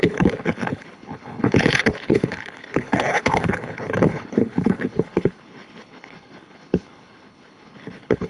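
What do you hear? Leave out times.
Gravel and small rocks clattering against and through the steel suction nozzle of a Model 625 hand dredge, heard underwater.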